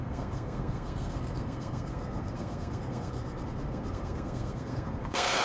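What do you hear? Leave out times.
Stainless steel pipe vibrating under an ultrasonic probe driven with a combined sound-and-ultrasound signal.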